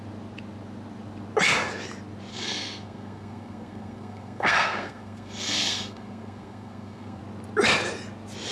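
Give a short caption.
A man breathing hard through seated dumbbell hammer-curl reps. Each lift brings a sharp, forceful exhale.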